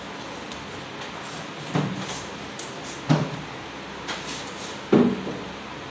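Three sharp knocks about a second and a half to two seconds apart, with a fainter one between the last two, from work on PVC ceiling panels.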